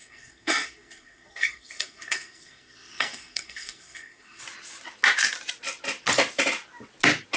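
Scattered soft clicks, taps and rustles of hands working at a desk, trading cards and packaging being handled, with a quicker run of sharper clicks about five seconds in.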